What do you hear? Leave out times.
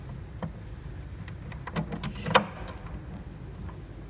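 Irregular sharp metal clicks and clacks from the fast-lock lever and pin on an LED screen cabinet being worked by hand, about a dozen in all, with a steady low hum beneath.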